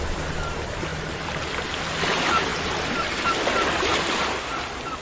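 Soft, even wash of noise like surf, with faint short chirps repeating through the middle, slowly fading out.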